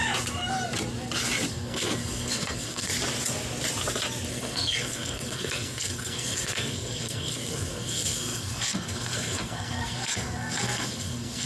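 Sandpaper rubbed by hand over white lacquer putty on a table edge in many short, irregular scratchy strokes, smoothing the puttied surface before primer.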